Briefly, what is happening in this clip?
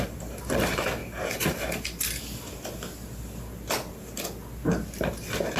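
Metal tongs clicking as they grip a small cardboard carton, with the carton tapping and rustling against a paper container as it is lifted and tipped. Faint, irregular taps and crinkles, about a dozen in all.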